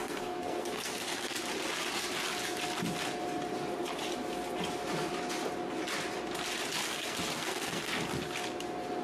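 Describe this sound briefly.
Gloved hands kneading and crumbling blue corn masa in a plastic-lined tub: a dense, continuous crunching and rustling of dough and plastic liner. A steady machine hum runs underneath.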